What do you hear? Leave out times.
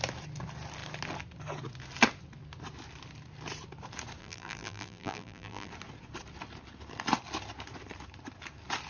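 Cardboard parcel and its paper packing being torn open and rummaged by hand: irregular tearing, ripping and crinkling, with a few sharp rips standing out.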